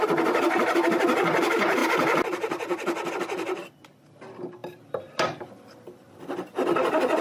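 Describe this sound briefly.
Handsaw cutting through a stack of small wooden blocks, in runs of back-and-forth rasping strokes broken by short pauses.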